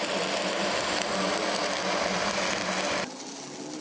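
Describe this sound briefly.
Stick-welding arc crackling and sizzling steadily as the electrode burns.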